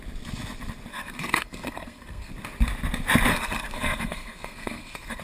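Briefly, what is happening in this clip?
Footsteps crunching through dry leaf litter and brush rustling against the body-worn camera as a paintball player moves through the woods.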